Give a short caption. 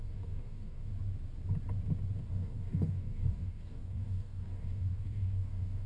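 Steady low hum of a small boat's motor as the skiff creeps forward.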